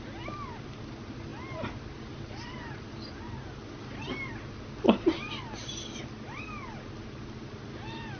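Newborn kitten mewing, thin high calls that rise and fall, about one a second, over a steady low hum. Two brief loud knocks come about halfway.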